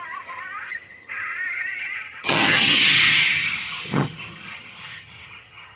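Two wavering, high-pitched calls, then a single loud rifle shot from a suppressed AR-style rifle about two seconds in, its echo fading over a couple of seconds. About a second and a half after the shot comes a second, duller thump.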